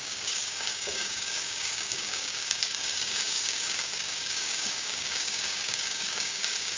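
Chopped onions and freshly added ginger-garlic paste sizzling in hot oil in a non-stick frying pan: a steady sizzle with small crackles, as a silicone spatula stirs the mixture.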